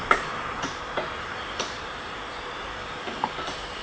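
A handful of faint, irregular metallic clicks and taps as a shift fork is worked by hand onto the gear stack of a Peugeot BE4 gearbox during assembly.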